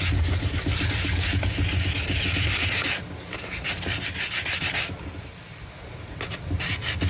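400-grit sandpaper rubbed lightly over the cured epoxy coat of a tumbler in quick back-and-forth strokes, smoothing down a spot where the vinyl underneath is sticking up. The rubbing breaks off briefly about two and a half seconds in, then again for about a second past the middle, and picks up once more near the end.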